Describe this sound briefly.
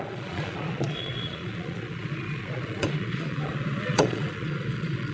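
Butcher's cleaver chopping singed lamb heads on a wooden chopping block: about ten sharp chops at irregular intervals.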